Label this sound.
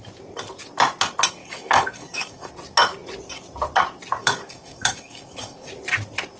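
spoon and bowl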